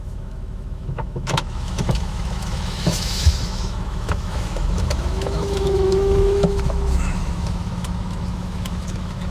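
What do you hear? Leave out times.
Car engine idling, heard from inside the cabin as a steady low rumble.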